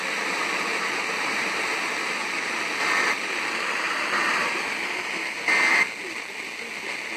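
FM radio receiving a weak station: a steady hiss of static, with faint speech breaking through now and then.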